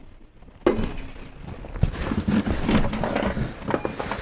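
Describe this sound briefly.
Hand-tool handling noise: scattered clicks and knocks of a wrench working the brake-hose fitting bolt loose on a motorcycle's front brake caliper.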